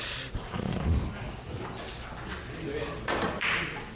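A cue tip striking the cue ball about three seconds in, followed a moment later by a sharp, louder click of ball against ball on a carom billiards table.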